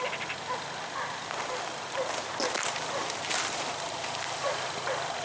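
Hunting hounds barking and baying in the distance, many short irregular calls, with one short sharp crack about halfway through.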